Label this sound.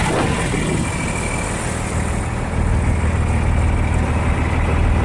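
tractor engine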